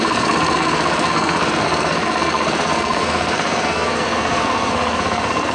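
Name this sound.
small engine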